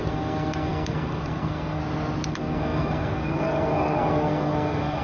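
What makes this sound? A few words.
campfire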